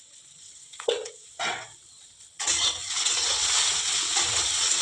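Okra, onion and green chillies frying in oil in a kadhai. A few spatula knocks and scrapes come in the first half, then a loud, steady sizzle starts about two and a half seconds in as the vegetables are stirred.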